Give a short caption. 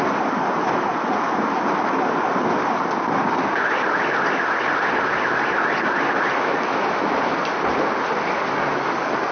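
Heavy hail falling on pavement: a dense, continuous clatter of hailstones, with many sharp separate impacts standing out of the steady hiss.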